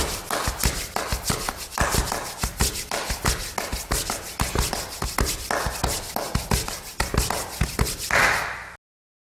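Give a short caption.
Body-percussion samba rhythm from three people: hand claps, palms brushing together and chest pats in a quick, steady pattern of sharp strikes.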